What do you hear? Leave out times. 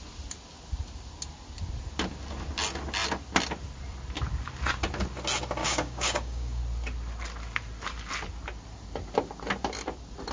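Socket ratchet wrench clicking in short, irregular runs as a headlamp mounting bolt is turned.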